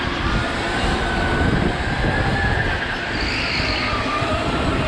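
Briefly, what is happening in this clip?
Go-kart at racing speed on a concrete track, heard from the driver's seat. The motor's whine rises and falls with the throttle through the corners, over a steady rumble of tyres and chassis.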